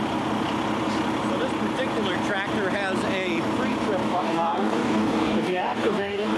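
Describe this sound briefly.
Kenworth T680 semi-truck's diesel engine being started.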